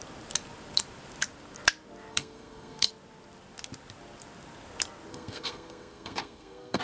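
Purple slime being squeezed and pressed in the hands, making sharp wet clicks and squelching pops, about one or two a second, sharper in the first half.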